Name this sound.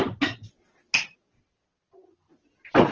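dog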